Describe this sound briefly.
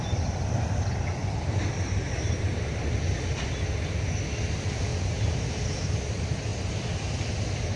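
Steady outdoor background noise: a low rumble with a high, even buzz over it, unchanging throughout and without any distinct events.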